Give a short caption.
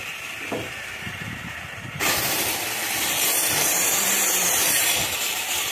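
Handheld electric circular saw cutting wooden window-frame timber in several long bursts with short pauses between cuts.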